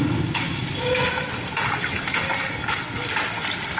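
Heavy rain falling in a steady hiss, broken by irregular sharp taps and splashes. A vehicle engine fades out in the first moments.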